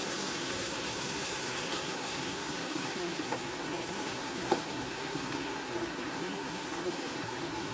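Chicken in a thick paksiw sauce simmering and bubbling in a frying pan while a wooden spatula stirs it, with a couple of light knocks of the spatula against the pan near the middle.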